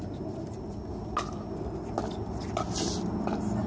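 Pickleball paddles hitting the hard plastic ball in a rally: sharp pops about a second apart, the loudest about one and a half seconds in.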